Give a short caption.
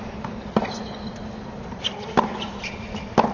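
Tennis rally on a hard court.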